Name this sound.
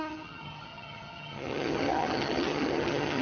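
train horn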